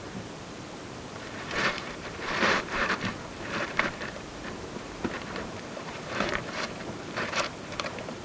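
Steady hiss with scattered faint rustles and crackles, a few short ones clustered around one and a half to two and a half seconds in and more near the end.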